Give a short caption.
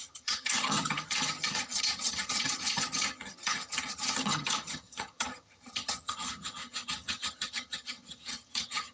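Small brush scrubbing the plastic top of a food processor's motor base around the drive coupling: quick scratchy rubbing strokes with a few sharp knocks.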